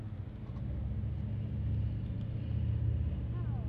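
Steady low engine-like rumble, growing a little louder about a second in, with a brief falling call near the end.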